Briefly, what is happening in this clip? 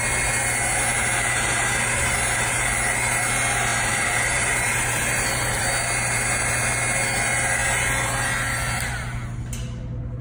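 Handheld embossing heat tool running steadily, its fan blowing hot air with a constant hum as it melts black embossing powder on a stamped paper tag.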